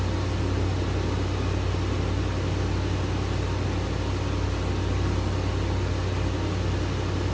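Steady low hum with an even hiss behind it, unchanging throughout, with no distinct strokes or knocks.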